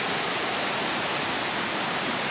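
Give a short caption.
Tall waterfall rushing: a loud, steady hiss of falling water.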